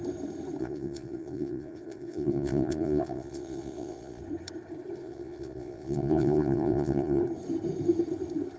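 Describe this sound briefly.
Scuba diver breathing through a regulator underwater.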